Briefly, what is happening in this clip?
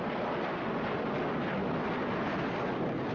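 Chengdu J-10 fighter jets' turbofan engines: a loud, steady jet roar as the formation breaks apart overhead.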